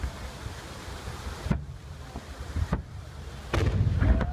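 Fireworks salute shells going off: two single bangs about a second apart, then a quick, louder cluster of booms near the end, over a steady rush of water from the fountains.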